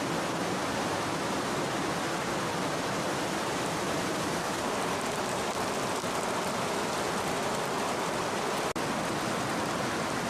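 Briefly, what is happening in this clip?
River water rushing steadily past.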